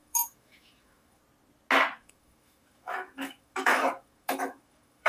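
Steel ladle knocking and scraping against the sides of an aluminium pressure cooker while stirring curry. There is a small ringing clink near the start and a sharp knock about one and a half seconds in, followed by a run of short clatters and scrapes.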